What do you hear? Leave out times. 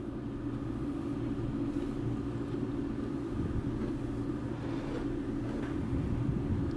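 Grey kitten purring while being stroked.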